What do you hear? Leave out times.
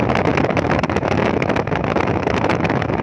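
Wind buffeting the microphone in uneven gusts, over the steady road noise of a car driving along, heard at the side window.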